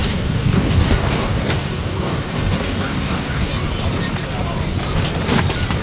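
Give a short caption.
Steady background noise with faint, distant voices and a few sharp clicks from handling.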